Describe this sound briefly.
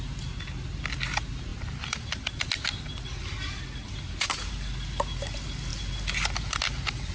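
Blue plastic toy pistol shooting small balls at plastic cups: scattered sharp plastic clicks from the shots and the cups being hit, about ten in all, some in quick runs of two to four.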